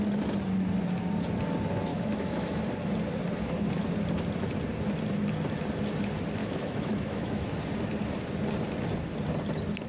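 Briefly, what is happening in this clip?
Scania K410 bus underway.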